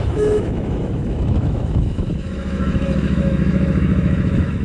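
1957 Chevrolet Bel Air Nomad's V8 engine running as the car drives past and pulls away. The exhaust settles into a steady low drone about halfway through.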